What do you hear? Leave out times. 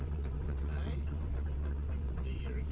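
Excavator engine and hydraulics running steadily under load, heard from inside the cab.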